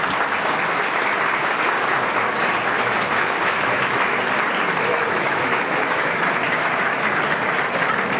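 Roomful of diners applauding: many hands clapping steadily and warmly for the whole stretch.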